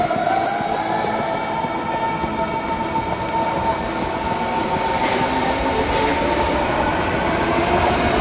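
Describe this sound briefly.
S-Bahn Berlin class 481 electric multiple unit pulling away from the platform.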